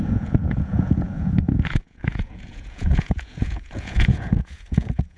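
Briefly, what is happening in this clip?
Skis sliding and scraping over chopped-up snow, heard from a boot-mounted camera, with many short knocks and thumps.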